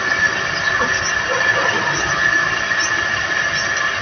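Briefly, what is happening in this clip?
A straw-and-ember fire crackling faintly as it is stirred with a pole, under a steady high-pitched whine.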